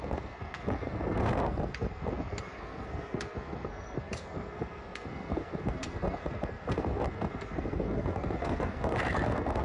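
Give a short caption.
Diesel locomotive engine running close by, a steady low rumble with a faint high whine over it, broken by short clicks and rattles.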